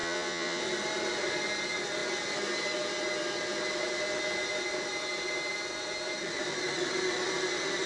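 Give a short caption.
Two-stroke superkart engine at racing revs, heard from the kart itself.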